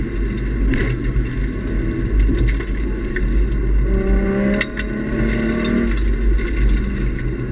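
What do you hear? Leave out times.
2003 Nissan 350Z's 3.5-litre V6 through a Nismo cat-back exhaust, driven hard on track. The engine note climbs in pitch again and again and drops back at each gear change, over heavy road and wind rumble heard from inside the cabin.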